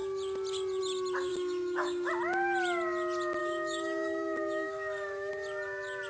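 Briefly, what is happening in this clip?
Several canines howling together: long, overlapping howls that hold and slowly bend in pitch.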